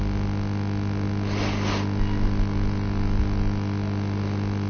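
Steady low hum with a background hiss, and a short noisy swish between one and a half and two seconds in.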